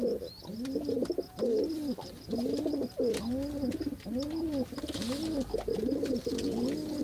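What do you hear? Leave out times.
Domestic pigeons cooing.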